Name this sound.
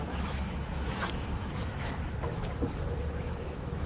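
vegetable peeler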